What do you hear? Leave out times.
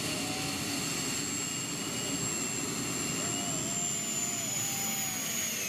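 Multi-turbine modified pulling tractor under full power dragging the weight sled: a steady high turbine whine over a dense rumble.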